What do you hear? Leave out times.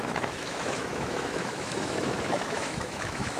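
Gale-force wind rushing steadily across the microphone, with choppy waves lapping at the bank.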